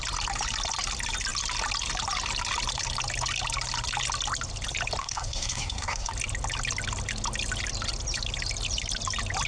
low flying plane interruptin my recordings at new built beavers dam
Utena, Lithuania, 24 April 2018, ~11:00